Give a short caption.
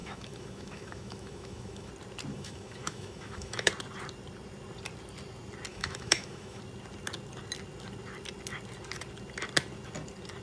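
A cat crunching dry kibble.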